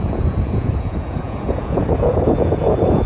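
Jet engines of a Qantas Airbus A330 on final approach, a low rumble that grows louder toward the end as the airliner comes closer.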